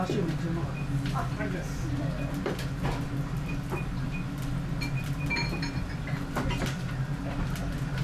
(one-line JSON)
{"title": "chome asakusa, tokyo - noodle soup restaurant", "date": "2013-11-16 17:33:00", "latitude": "35.71", "longitude": "139.80", "altitude": "10", "timezone": "Asia/Tokyo"}